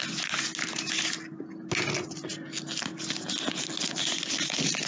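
Folded paper leaflet crinkling and rustling in the fingers as it is unfolded, in irregular crackles with a short pause about one and a half seconds in.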